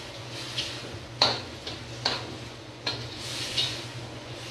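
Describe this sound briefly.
A spatula stirring and scraping a thick dried-fish curry around a metal wok, with several irregular scrapes and clacks against the pan over a soft sizzle from the simmering gravy. A steady low hum runs underneath.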